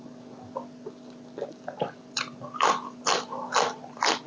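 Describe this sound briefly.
Close-up crunching of crisp raw cos lettuce being chewed.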